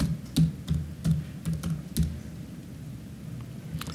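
Typing on a computer keyboard: a run of about eight quick keystrokes over the first two seconds or so, then the typing stops.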